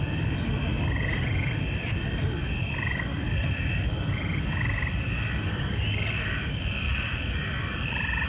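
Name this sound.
frog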